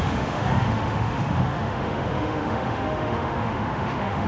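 Outdoor street background: a steady low rumble of traffic with faint voices of passers-by.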